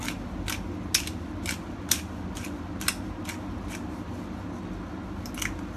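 Hand pepper mill grinding black pepper: a run of sharp clicks, about two a second, as the top is twisted. After a pause of a couple of seconds come two more clicks near the end.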